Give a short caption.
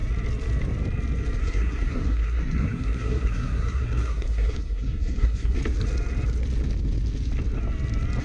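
Mountain bike ride on a dirt trail, heard from the rider's camera: a steady, loud rumble of wind buffeting and tyres running over dirt. A high, steady whine comes and goes several times over it.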